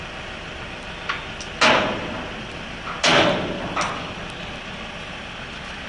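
Metal clanks from the steel rear gate and latch fittings of a cattle-catcher truck body being worked by hand: two loud clanks with ringing tails about a second and a half apart, with lighter clicks before and after.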